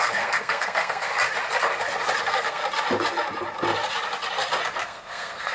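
Metal wire whisk beating a thin milk-and-egg eggnog mixture in a bowl: a fast, steady clatter of the wires against the bowl and through the liquid, whipping air into the mixture.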